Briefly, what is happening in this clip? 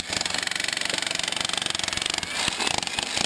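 Hitachi electric jackhammer hammering steadily into rock in the bottom of a hole.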